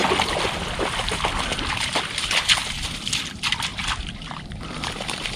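Lake water lapping and splashing with a run of small crackles and trickles as a black Labrador retriever swims through the shallows and climbs out into the reeds.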